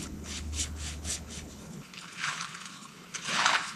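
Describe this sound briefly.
Bristle brush stroking finish onto bare wood.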